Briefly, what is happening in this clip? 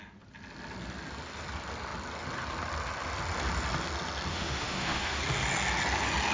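Hornby APT OO-gauge model train running on sectional track, its electric motor humming and its wheels rattling over the rail joints.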